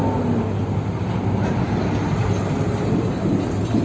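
Heavy fuel tanker truck's diesel engine running steadily as it drives past on the road, with tyre and road noise.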